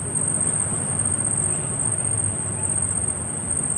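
Insects calling in a steady, unbroken shrill tone, over a faint low rumble.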